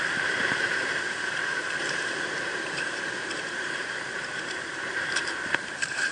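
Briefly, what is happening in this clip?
Shallow surf washing over a coral reef flat: a steady rushing hiss of water.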